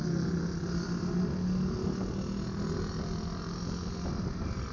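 Motorcycle engine running steadily at cruising speed, with wind and road noise rushing over the microphone, picked up by a GoPro Hero 5 Black's built-in microphone with no external mic.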